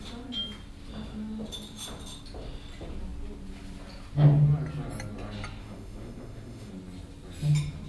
osnabrück, hotel westermann, fruestuecksraum
project: social ambiences/ listen to the people - in & outdoor nearfield recordings
hotel westermann, koksche strasse